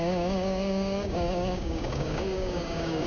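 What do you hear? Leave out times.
Racing kart engine running hard, heard from on board. Its pitch climbs as the kart accelerates down the straights and drops sharply a few times as the driver lifts for corners.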